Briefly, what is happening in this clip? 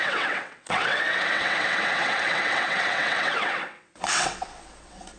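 Food processor pulsing pie dough of flour, butter and cold water: a short burst.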